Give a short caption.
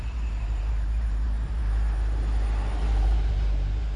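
Road traffic rumbling past.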